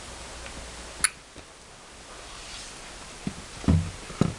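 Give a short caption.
A baby crawling on a wooden floor after an apple.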